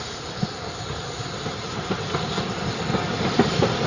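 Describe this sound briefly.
Steam-hauled passenger train approaching and passing.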